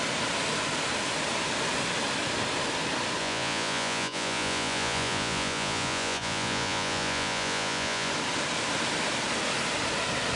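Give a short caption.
Steady rush of water pouring over the stone ledges of Upper Cataract Falls.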